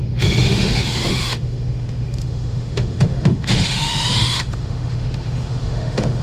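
Cordless drill/driver running in two short bursts on the screws of a packaged air-conditioning unit's sheet-metal panel, its motor whine sliding in pitch with each burst.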